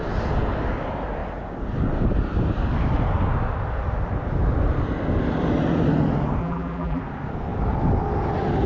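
Road traffic passing close by: a car and then a pickup truck go past, tyre and engine noise swelling as each one passes, with a low engine hum as the truck goes by around the middle.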